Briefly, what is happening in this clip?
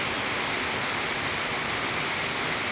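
Mountain waterfall pouring over rocks, a steady loud rushing of water.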